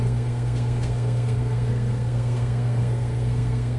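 A steady low-pitched hum that runs unchanged, with a few faint, scattered ticks over it.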